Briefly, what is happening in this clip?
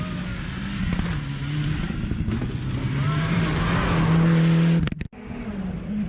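Rally cars at full throttle on gravel stages, heard in three short clips that cut abruptly from one to the next. The engines rev hard and hold high revs.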